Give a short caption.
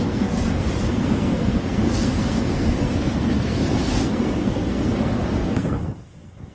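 Wind buffeting the microphone over the steady rush of ocean surf breaking on a sandy beach.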